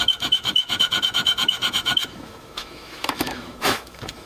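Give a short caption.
A homemade nut-slot saw, a 0.025-inch steel feeler gauge with teeth filed into it, sawing a slot into scrap MDF with quick, short back-and-forth strokes while the thin steel blade rings with a steady high tone.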